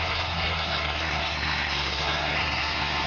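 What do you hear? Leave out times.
A John Deere 2550 tractor's four-cylinder diesel engine idling steadily.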